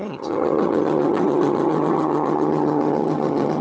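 Steam locomotive whistle blowing one long blast of several tones at once, starting about half a second in and fading near the end, over the noise of the moving train.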